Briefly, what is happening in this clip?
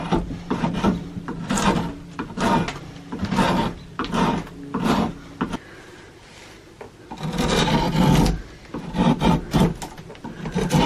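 A homemade draw knife, made from a saw blade, shaving bark off a dried aspen branch in repeated short, irregular scraping strokes.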